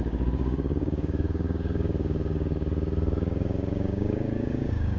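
Kawasaki Ninja 400's parallel-twin engine running under way, its note climbing slowly as the bike gathers speed, then dropping suddenly near the end before rising again.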